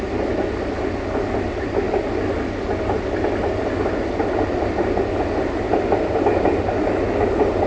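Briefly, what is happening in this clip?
CFR class 060-DA (LDE2100) Sulzer diesel-electric locomotive approaching with a freight train.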